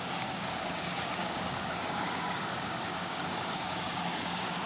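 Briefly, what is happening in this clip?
Yanmar 82 rice combine harvester running steadily while it cuts rice, heard from the operator's seat: a constant diesel engine hum mixed with the rattle of the cutting and threshing machinery.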